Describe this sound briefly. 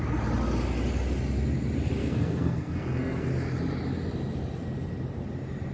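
Airbus A320 jet engines running as the airliner taxis, a steady whine over a low rumble.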